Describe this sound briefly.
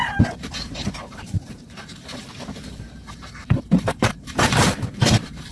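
Metal starter-motor parts being handled and set down on a workbench: scattered clicks and knocks.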